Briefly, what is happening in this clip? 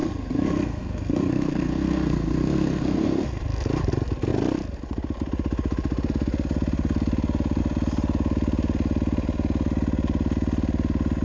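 Yamaha dirt bike engine running close by, its revs rising and falling unevenly with throttle changes, mixed with knocks and clatter from riding over rocks.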